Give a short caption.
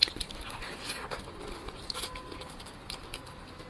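Braised meat on the bone being pulled apart by hands in plastic gloves: wet tearing and squelching, glove crinkling and close-up chewing, heard as irregular short clicks and smacks.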